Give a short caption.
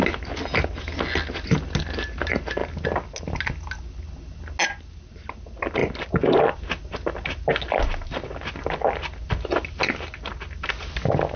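Close-miked chewing and mouth sounds from eating soft chocolate cake: a long run of irregular short clicks and smacks.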